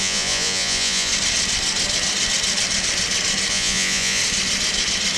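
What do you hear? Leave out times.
Diesel locomotive engine running steadily.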